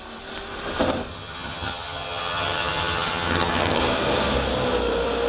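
Corded electric drill being used. Its motor cuts out at the very start, a sharp knock comes about half a second in, and from about halfway the drill runs steadily again, its pitch sagging slightly.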